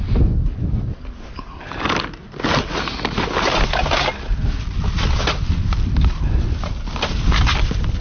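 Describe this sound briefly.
Junk items being handled and moved about: repeated knocks, clatters and rustles.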